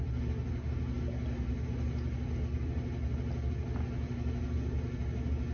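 A steady low rumble, a room hum with a faint tone above it and nothing else standing out.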